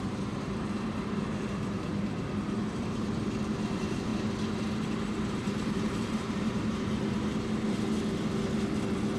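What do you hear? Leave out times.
The engine of an approaching rail maintenance-of-way vehicle, running steadily out of sight with an even hum.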